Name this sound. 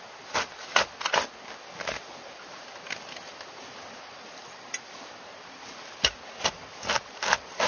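knocks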